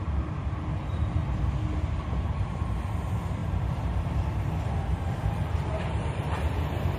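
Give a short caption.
Norfolk Southern double-stack intermodal train rolling past: a steady low rumble of the cars on the rails.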